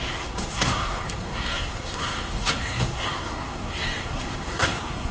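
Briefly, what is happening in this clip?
Sharp slaps and thumps from a man doing burpees with a jump to an overhead pull-up bar: hands and feet hitting the ground and the bar, five hits in all.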